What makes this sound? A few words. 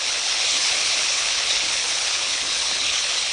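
frying food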